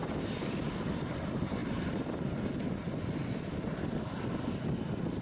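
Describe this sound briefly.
Boeing 737-800's CFM56 jet engines running as the airliner rolls out along the runway after landing, a steady, deep, even noise.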